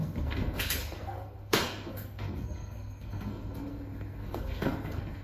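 Several sharp knocks and thumps, the loudest about one and a half seconds in, over a steady low hum.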